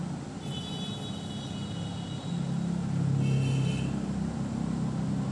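Low rumble of road traffic that swells about two seconds in, with two high-pitched tones: one lasting about a second and a half, and a shorter one about three seconds in.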